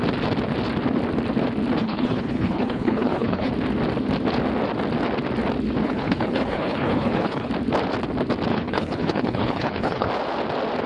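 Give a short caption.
Wind rushing over the microphone of a mountain bike moving along a gravel track, steady throughout, with the tyres crunching over loose stones as a scatter of small clicks.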